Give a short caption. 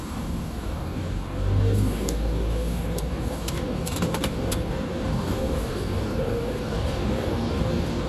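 Belanger Vector in-bay automatic car wash heard from inside the car.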